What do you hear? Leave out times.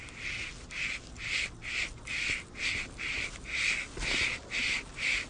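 Daiwa Tatula TW300XH baitcasting reel whirring as the spool spins out on a cast, falling in pitch as it slows.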